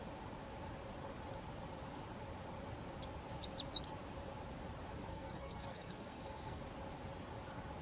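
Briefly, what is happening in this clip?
Fairy flycatcher singing.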